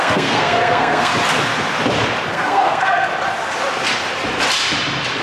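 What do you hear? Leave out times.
Ice hockey play at the rink: repeated thumps and slams of the puck and players against the boards and glass, with clatter of sticks and scattered shouts from players and crowd.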